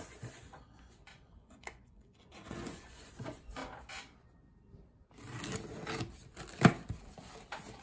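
A small knife slitting and scraping through packing tape on a cardboard box, with scratchy cuts, tape tearing and the box knocking on the wooden table; one sharp knock about six and a half seconds in.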